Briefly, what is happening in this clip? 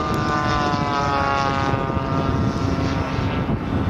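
Two model warbirds' single-cylinder two-stroke petrol engines, a DLE 20cc in a Hurricane and a DLE 35cc in a Spitfire, running at high throttle.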